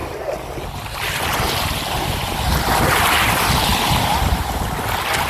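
Small waves lapping and washing at the shoreline of shallow bay water, with wind rumbling on the microphone; the wash swells a little about halfway through.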